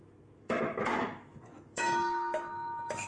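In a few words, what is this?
mixing bowl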